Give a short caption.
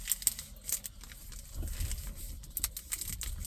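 A plastic salad-dressing packet crinkling as it is handled and squeezed.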